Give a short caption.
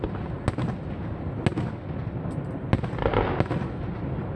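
Aerial firework shells bursting one after another.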